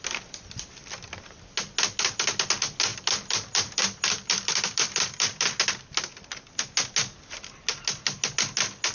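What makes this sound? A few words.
clicking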